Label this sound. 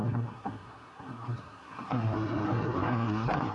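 kayak splashing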